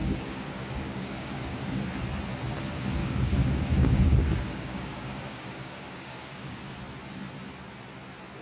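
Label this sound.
rain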